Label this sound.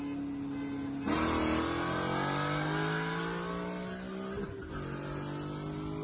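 car engine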